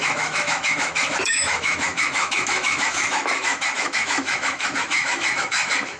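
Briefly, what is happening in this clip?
Hand tools working on a Suzuki Escudo's steering-column bushing to free it.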